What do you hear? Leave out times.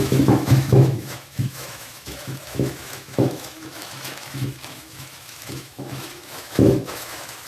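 Irregular rustling and crinkling of a thin plastic bag and plastic gloves, with soft knocks, as cubes of white cheese are picked out of a plastic bucket and packed into the bag.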